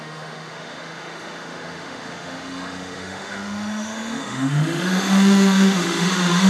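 Turbo diesel Dodge dually pickup engine revving up under load as it starts a truck pull: the engine note climbs about three and a half seconds in, with a high turbo whistle rising alongside it, then the engine runs much louder and steady.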